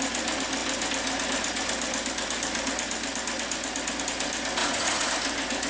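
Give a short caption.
Small engine of a Marion 91 steam shovel model running at a fast, steady beat with a hiss, driving the shovel through its digging cycle.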